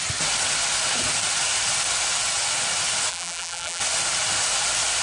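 Ginger-garlic paste sizzling in hot oil in a nonstick pan: a steady frying hiss as the paste cooks toward golden.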